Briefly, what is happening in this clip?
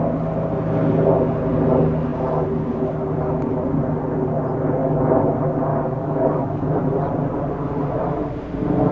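Bell 429 twin-engine helicopter flying overhead, its four-blade rotor and turbine engines making a steady drone with a faint pulsing rotor beat.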